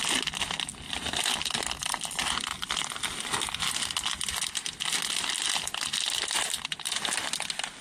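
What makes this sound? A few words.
plastic packaging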